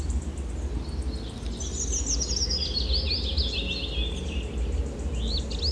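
Small birds chirping in the background: a few quick runs of rising chirps and a short high trill near the end, over a steady low hum.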